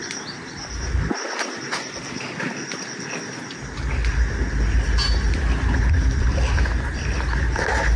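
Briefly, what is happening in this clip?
Outdoor ambience.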